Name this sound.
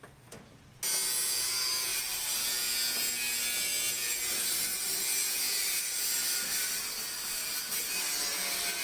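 power tool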